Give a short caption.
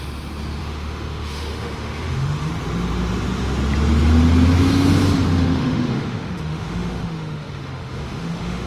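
Recycling garbage truck's engine pulling away.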